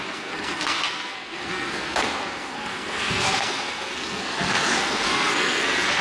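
Ice hockey play: a steady hiss of skates on the ice and rink noise, with sharp clacks, two close together about a second in and a louder one just after two seconds.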